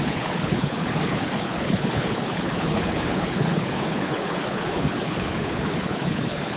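Typhoon wind and driving rain: a steady, loud rush of noise, with gusts rumbling against the microphone.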